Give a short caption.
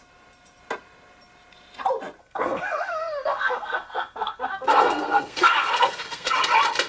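A small dog gives a high, wavering whine.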